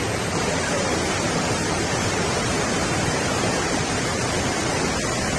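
Steady rush of whitewater from river rapids.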